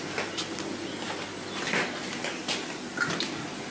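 A few light, irregular clicks and taps of handling and movement over a steady faint hiss.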